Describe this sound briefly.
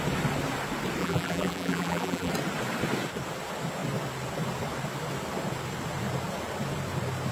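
Shallow creek running over rocks: a steady rushing, with a few abrupt shifts in level.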